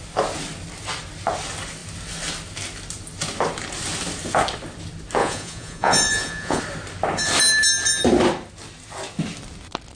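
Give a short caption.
Scattered light knocks and clicks of someone moving about a room.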